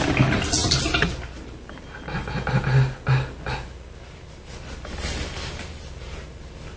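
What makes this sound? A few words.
water tap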